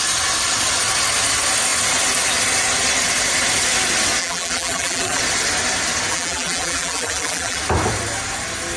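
Sauce and minced garlic sizzling in a small hot pan as dark sauce is poured in, a steady sizzle that eases off gradually. A single sharp knock near the end.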